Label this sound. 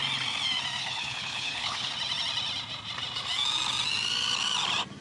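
RC car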